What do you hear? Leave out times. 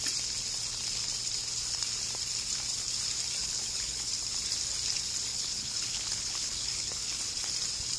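Water gushing steadily into a pool, a constant hiss with a low steady hum beneath.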